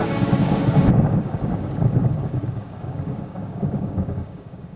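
Rain falling with a low, rolling rumble of thunder, gradually fading out.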